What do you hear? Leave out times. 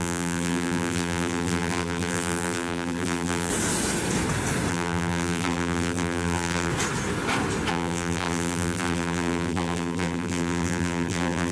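Freight train of railway tank cars rolling past close by, the wheelsets clattering steadily over the rail joints with a heavy rumble.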